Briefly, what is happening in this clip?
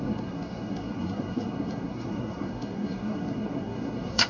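A spoke nipple being threaded onto a spoke through a bicycle rim by hand, faint light ticks of metal parts over a steady low room hum.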